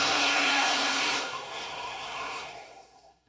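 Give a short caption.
Heat gun blowing steadily with a motor hum, shrinking heat-shrink tubing over a wire splice.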